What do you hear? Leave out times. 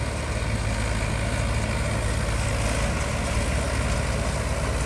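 Balkar B-525 combine harvester running steadily while cutting ripe paddy at full speed, a continuous engine and machinery hum.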